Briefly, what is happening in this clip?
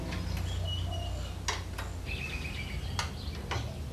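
Irregular metallic clinks and clicks from a makeshift jib crane's hand-worked lifting handle as a motorbike is hoisted, over a steady low hum, with birds chirping now and then.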